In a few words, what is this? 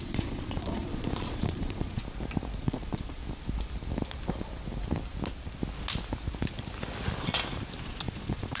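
campfire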